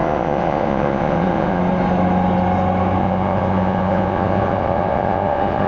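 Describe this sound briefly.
Running sound of a JR East E233-series motor car (MOHA E233) heard on board: the traction motors and inverter whine in several tones that climb slowly as the train gathers speed, over a steady rumble of wheels on rail.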